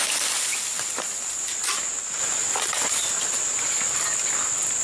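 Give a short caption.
Steady high-pitched insect drone. Over it come several bursts of rustling and scraping as an egrek, a harvesting sickle on a long pole, is worked through oil palm fronds to cut a fruit bunch.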